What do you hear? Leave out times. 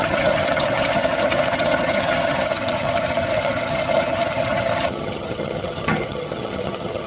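Food sizzling in a pan.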